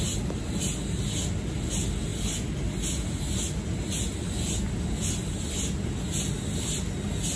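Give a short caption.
Wind buffeting the microphone over a steady low rumble.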